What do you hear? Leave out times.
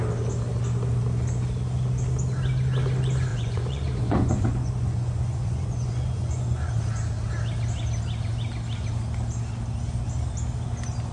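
Birds chirping in short repeated phrases over a steady low hum.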